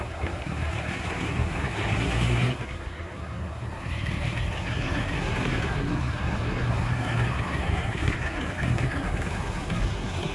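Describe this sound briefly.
Heavy diesel machinery working, an excavator and a dump truck, with a steady low engine note.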